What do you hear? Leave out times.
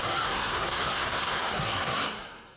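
Electric drill boring into a wall, running in three long spells with short pauses.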